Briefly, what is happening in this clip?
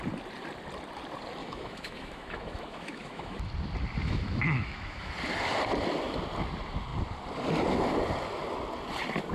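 Water splashing around a folding kayak as it is paddled, with wind noise on the microphone.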